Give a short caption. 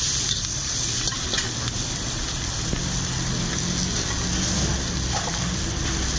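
Gas wok burner running with a steady low rumble under a wok of frying vegetables.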